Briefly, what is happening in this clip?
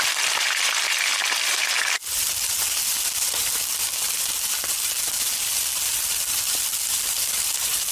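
Hot oil sizzling and crackling in a wok over a gas flame.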